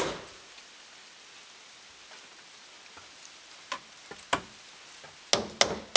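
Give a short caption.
Hammer driving nails into wooden boards.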